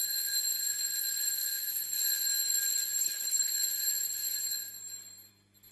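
Small altar bells ringing continuously at the elevation of the host, marking the consecration, then dying away about four and a half seconds in.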